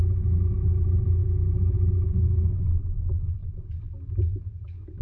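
The RIB's outboard engine idling steadily, then shut off about two and a half seconds in once the boat is alongside. A few light clicks and knocks follow.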